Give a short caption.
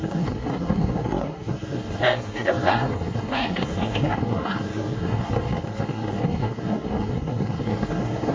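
Strong wind buffeting the microphone, with the rush of a rough sea around a sailing yacht, heard from on deck.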